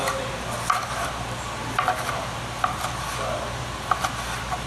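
Kitchen knife knocking on a cutting board as tomatoes are diced: a few sharp, separate knocks about a second apart, with two close together near the end.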